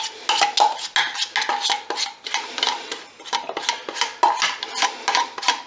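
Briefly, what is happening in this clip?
Rapid, repeated clinking and scraping of a utensil against metal as sweetened condensed milk is emptied from its tin into the electric cooker's bowl.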